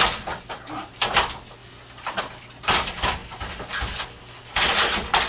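Irregular knocks and clatters of a sliding shower door's top track and glass doors being banged and worked loose overhead.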